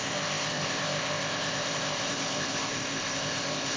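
Rotary vane vacuum pump running with a steady, unchanging hum as it pulls a resin trap down to deep vacuum, below 30 millibar and still dropping.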